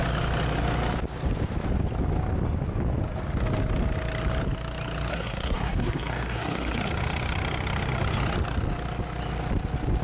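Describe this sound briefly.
Racing go-kart driving flat out, its motor running continuously with wind rushing over the microphone.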